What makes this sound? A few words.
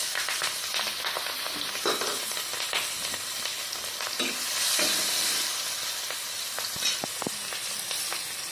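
frying food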